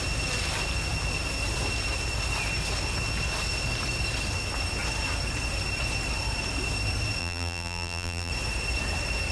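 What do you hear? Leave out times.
Steady, unchanging high-pitched insect drone, one tone with a fainter one an octave above, over a low steady rumble.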